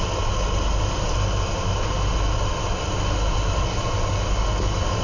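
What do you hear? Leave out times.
Steady hiss from a frying pan of salmon and pineapple stew simmering on a gas stove.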